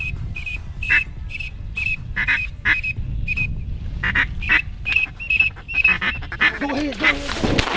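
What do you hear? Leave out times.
Mallard-style quacking: a quick run of short, evenly spaced quacks.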